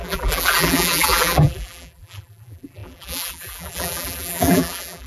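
A small cardboard box being handled and moved, rustling and scraping, with a knock about one and a half seconds in. After a short quiet spell there is fainter handling and another knock near the end.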